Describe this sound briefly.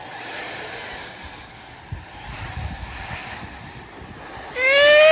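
Arrma Typhon 6S RC buggies racing on a dirt track, their electric motors and tyres heard as a steady noisy rush.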